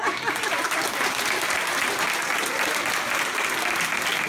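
A large audience of schoolchildren applauding, the clapping breaking out at once and going on steadily, at the end of a performance.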